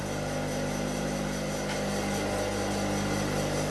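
Steady low electric motor hum, even and unbroken, with no stitching.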